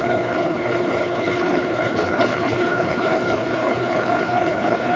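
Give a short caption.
Cab ride aboard a Class 05 diesel shunter under way.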